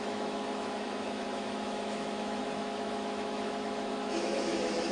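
Steady hum made of a few held tones over low hiss, growing slightly louder with more hiss near the end.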